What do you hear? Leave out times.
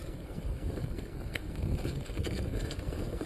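Mountain bike riding fast down a rough dirt trail.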